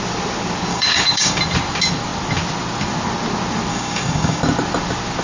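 Light metallic clinks and taps of small parts on a bare Ford Duratec aluminium cylinder head as valve stem seals are pressed onto the valve guides by hand. A quick cluster of clinks comes about a second in, with a few fainter taps later.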